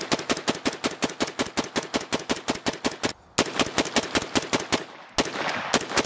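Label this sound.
suppressed rifle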